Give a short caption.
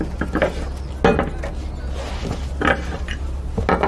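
China teacups and saucers clinking at a table: about eight separate light clinks.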